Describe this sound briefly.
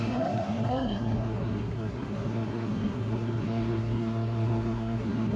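Alstom R160A-1 subway train pulling into an underground station and braking to a stop. Wheels run on the rails under a steady low hum.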